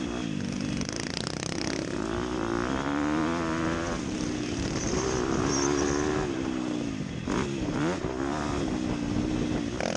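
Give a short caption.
Dirt bike engine revving up and backing off over and over as it is ridden around a motocross track, the pitch climbing through each straight and dropping into the turns.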